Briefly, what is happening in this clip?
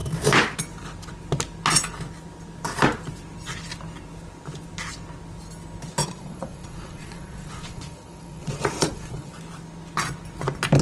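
A kitchen knife cutting a raw carrot on a cutting board: uneven sharp knocks of the blade striking the board as each slice goes through.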